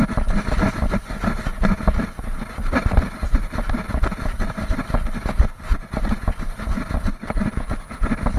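Moscow Metro train running at speed through a tunnel, heard from on the train: a loud, steady rumble of wheels on rails that echoes in the tunnel.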